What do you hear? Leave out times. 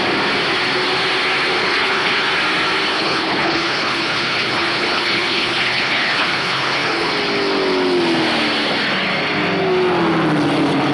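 A field of pickup-bodied race trucks running at speed on a short oval track, a loud continuous engine din.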